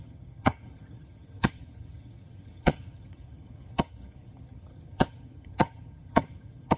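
Nedfoss Big Dog fixed-blade camp knife chopping into dead wood with about eleven sharp strikes. The blows come roughly once a second at first and quicken to about two a second after the middle.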